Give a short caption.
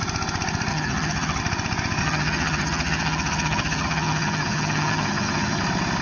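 Two-wheel hand tractor's single-cylinder diesel engine running steadily as the machine churns through a flooded, muddy paddy field.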